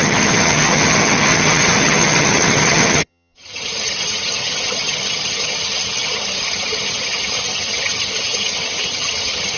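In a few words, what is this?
waterfall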